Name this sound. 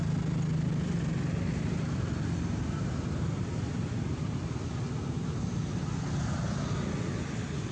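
engine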